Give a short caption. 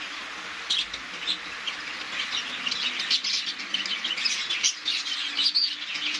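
A flock of caged budgerigars chattering and chirping continuously.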